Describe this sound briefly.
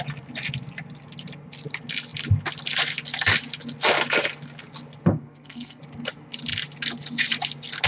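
Plastic wrapping and foil baseball-card packs crinkling and rustling in many short, irregular bursts as sealed card boxes are unwrapped and the packs are pulled out and stacked.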